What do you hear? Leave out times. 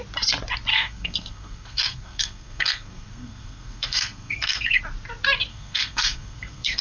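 Budgerigar chattering: a long string of short, high chirps and squeaky calls, some in quick runs, with brief pauses between.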